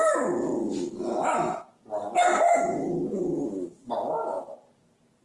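Brindle puppy 'talking': wavering, drawn-out howl-like vocalizing in three bouts, two long and one short, with another starting just at the end.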